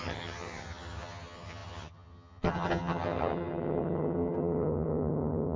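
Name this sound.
firework shell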